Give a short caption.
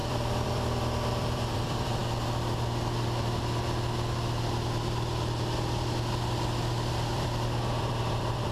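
Small jump plane's engine and propeller droning steadily, heard from inside the cabin in flight.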